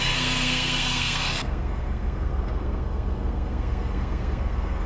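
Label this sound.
tractor engine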